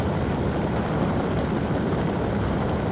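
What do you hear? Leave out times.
Steady road and engine noise of a moving vehicle driving at an even speed, with no changes.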